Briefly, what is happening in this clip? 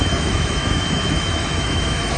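Running noise inside a moving locomotive cab: a steady heavy rumble from the locomotive and its wheels on the track, with a thin steady high whine over it.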